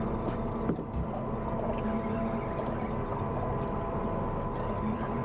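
Spinning fishing reel being cranked against a hooked fish, its gearing ticking rapidly, over the steady hum of the boat's running engine.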